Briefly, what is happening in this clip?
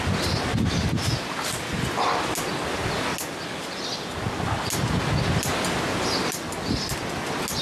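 Bonsai scissors snipping back the shoots of an elm bonsai, with many short sharp clicks at an uneven pace.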